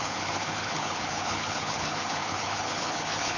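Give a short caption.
Resistance seam welding machine running with a steady mechanical noise.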